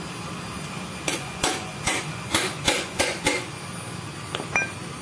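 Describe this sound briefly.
Hammer tapping on a Honda Megapro motorcycle engine's crankcase to split its two halves apart.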